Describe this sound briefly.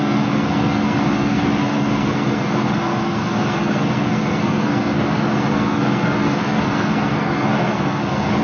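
An engine runs steadily at a constant speed, giving an unchanging hum.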